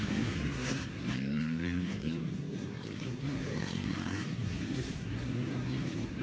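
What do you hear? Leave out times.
Motocross bikes racing along a dirt track, their engines revving up and dropping back again and again as the riders work the throttle and gears, with more than one bike running at once.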